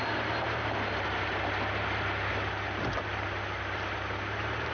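Vintage Mercedes-Benz sedan pulling onto a dirt lot and stopping: a low engine drone with tyre noise, and a thin high squeal in the first second. There is a sharp click about three seconds in, and the engine drone stops just before the end.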